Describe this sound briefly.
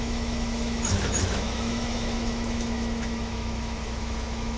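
A vehicle engine idling steadily close by.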